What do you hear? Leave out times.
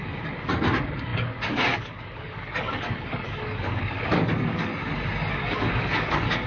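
Hino 500 hook-lift garbage truck's diesel engine running while its hydraulic arm holds the rubbish container tipped up, with irregular clattering knocks throughout.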